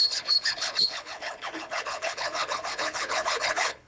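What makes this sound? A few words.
file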